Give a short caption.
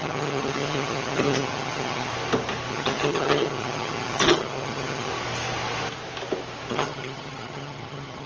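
Wire storage baskets being lifted out of a fridge/freezer's compartments, clinking and knocking against the cabinet several times.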